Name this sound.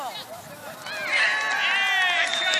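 crowd cheering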